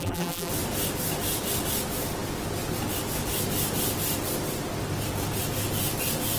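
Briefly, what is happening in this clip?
Stylus tip scratching across a tablet's glass screen in quick, repeated line strokes.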